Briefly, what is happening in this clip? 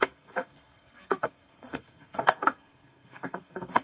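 Wooden boards being handled and laid out on a worktable: a string of irregular wooden knocks and clacks as the planks are set down and bump against each other and the table.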